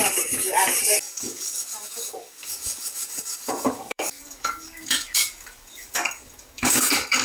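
Stainless steel pots and utensils being hand-washed and scrubbed in a kitchen sink: irregular clinks, knocks and scrapes of metal on metal. The loudest clatters come at the start and again about seven seconds in.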